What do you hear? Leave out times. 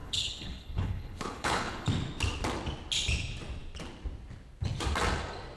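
Squash rally: a quick run of sharp ball strikes off rackets and the court walls, with high squeaks of players' shoes on the court floor.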